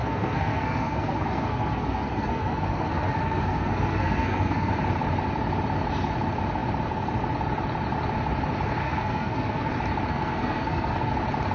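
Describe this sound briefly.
Fire engine's diesel engine running with a low rumble that grows louder as the station's bay door opens.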